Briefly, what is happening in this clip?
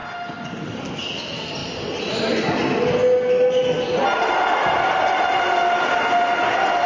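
Indoor football match in a reverberant sports hall: the ball bouncing and being kicked on the hard court floor, with players and spectators shouting throughout.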